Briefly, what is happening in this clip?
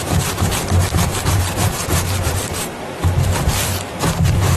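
Very long stiletto nails scratching and raking through hair: a quiet, crackly rustle of many small scratches, coming in runs with brief pauses.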